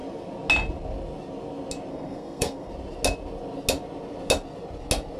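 Hand hammer striking a hot steel bar over the horn of an anvil, bending a tapered staple: a steady run of about seven blows, roughly one every two-thirds of a second, starting about half a second in, some with a short metallic ring.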